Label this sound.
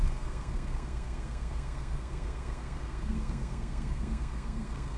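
machine hum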